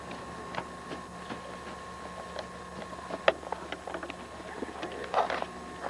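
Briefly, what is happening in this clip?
Handling noise from a camcorder being swung and jostled: scattered knocks, clicks and brief rustles over the camera's own steady electrical hum.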